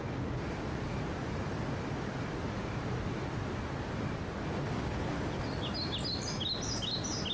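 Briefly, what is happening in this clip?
Stream water rushing steadily over rocks.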